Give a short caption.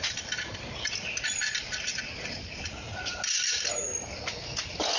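Hollow metal tubes being handled: irregular clanks, knocks and scrapes of metal on metal, concrete and a roller support stand.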